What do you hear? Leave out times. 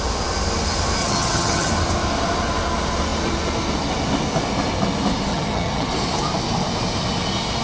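A train running past on the track.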